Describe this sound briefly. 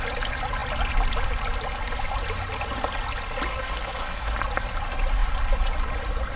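Shallow winter river gurgling and trickling over and under its ice, faint, swelling a little now and then.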